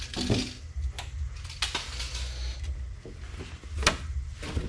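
Scattered light knocks and clacks of items being handled, with a few brief rustles, over a steady low hum.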